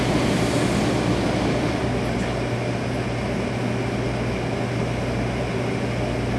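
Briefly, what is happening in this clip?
Inside a stopped Shinkansen car.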